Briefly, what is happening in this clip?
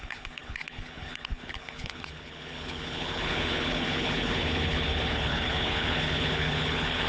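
Blackhawk 125 paramotor's two-stroke engine during a foot launch.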